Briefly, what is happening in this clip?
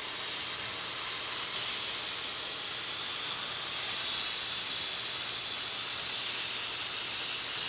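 A power cutting tool running continuously as it cuts through sheet metal, a loud steady hiss.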